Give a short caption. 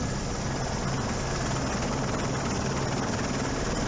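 Helicopter turbine and rotor running steadily on the ground, heard from inside the cabin.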